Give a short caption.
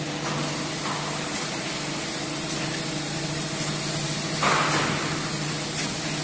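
LJT 4D250HLC paper core making machine running: a steady mechanical hiss and hum.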